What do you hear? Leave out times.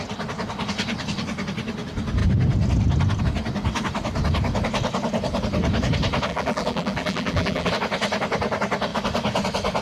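Ffestiniog Railway No. 2 "Prince", a small narrow-gauge steam locomotive, working a train of coaches with rapid exhaust beats that grow steadily louder as it approaches.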